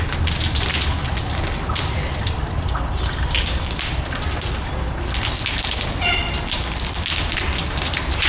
Water falling from the building onto strictly one car. Recorded with zoom pro mic
New South Wales, Australia, 10 July 2020, 13:01